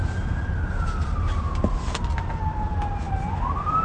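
A siren wailing: one tone that falls slowly over about three seconds, then climbs again sharply near the end, over a low steady rumble.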